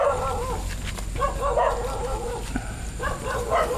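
Dogs barking repeatedly in a run of short, high barks.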